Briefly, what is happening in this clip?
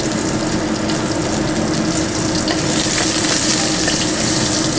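Vegetables sizzling in hot oil in a wok, stirred with a wooden spatula that scrapes and taps the pan.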